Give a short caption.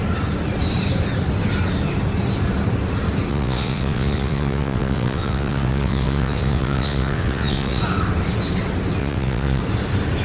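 Birds chirping and calling sporadically over a steady low background rumble.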